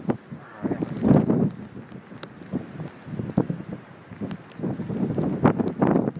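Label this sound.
wind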